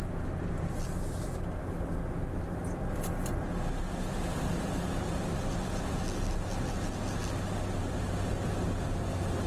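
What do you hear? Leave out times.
Car driving along the road: a steady, loud, low noise of engine and tyres that holds an even pace throughout.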